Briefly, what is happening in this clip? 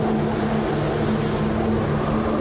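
An engine running at a steady speed: a constant low drone with an even hiss above it, unchanging throughout.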